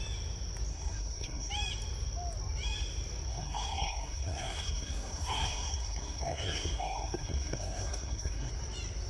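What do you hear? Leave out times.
Forest ambience: a steady high insect drone over a low rumble.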